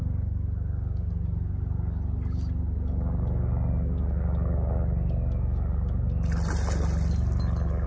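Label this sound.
engine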